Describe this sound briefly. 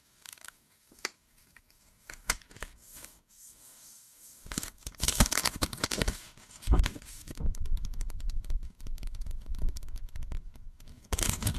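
Packaging and paper handling: packing tape on a cardboard box slit with a pen-style cutter.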